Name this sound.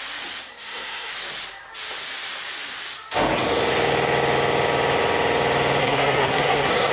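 spray gun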